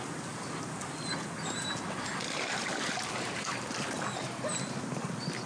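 Dogs whining softly in short high whimpers, with faint scuffs and clicks of paws on a wet concrete pool deck.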